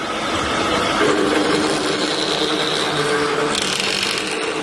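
L355CNC servo automatic pipe cutting machine running, its circular saw blade cutting stainless steel tube: a steady mechanical running sound with a few held tones. It turns brighter and harsher about four seconds in.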